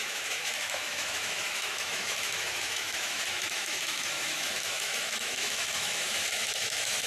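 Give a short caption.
N-gauge model electric train (GreenMax Tobu 50050 series) running along its track: a steady rolling noise with many small clicks. It grows louder as the train approaches and passes close by.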